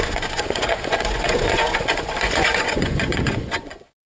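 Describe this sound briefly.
High-altitude balloon payload jostling on its tether under the parachute, recorded by the onboard camera: a steady rumble of buffeting with many irregular clicks and knocks of the rig.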